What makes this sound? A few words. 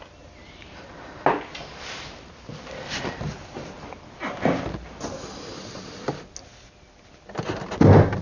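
thunk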